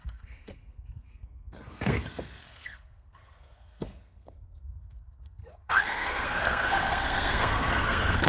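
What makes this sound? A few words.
RC truck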